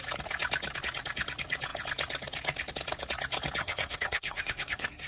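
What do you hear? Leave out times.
A fork whisking raw eggs and minced pork in a glass bowl: rapid, steady clicking of the fork against the glass with a wet slapping of the egg.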